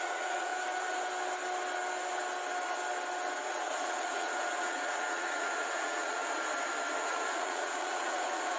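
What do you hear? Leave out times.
Corded electric drill in a homemade wooden drill-press stand running with a steady motor whine while drilling into a wood block clamped in a wooden vise.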